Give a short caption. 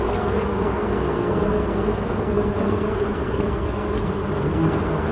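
Honeybees of a colony buzzing together in a steady, dense hum.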